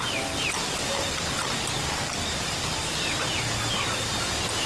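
An animal chirping in the background: short, falling chirps about two a second, irregularly spaced. Scattered soft clicks of chewing and of handling the roasted chicken come through as well.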